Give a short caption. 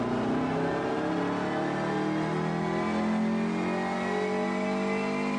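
Turbocharged 2.5-litre flat-four of a Subaru Legacy GT making full-throttle power runs on a chassis dyno. There are three runs in a row.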